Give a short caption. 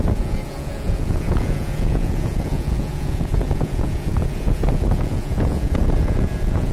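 Motorboat engine running steadily while the boat is under way, with wind buffeting the microphone.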